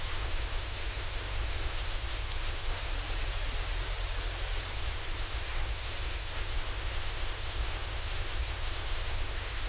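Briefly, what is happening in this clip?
Loud, unchanging hiss of static with a low hum underneath, a noisy audio feed that covers any sounds in the room.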